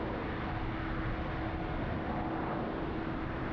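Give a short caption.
A Boeing 747-8's four GE GEnx jet engines at takeoff thrust during the takeoff roll and climb-out: loud, steady jet noise with one constant droning tone.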